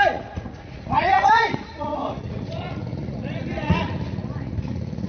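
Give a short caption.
Football players shouting and calling to each other across the pitch during a small-sided match, with a few thuds of the ball being kicked.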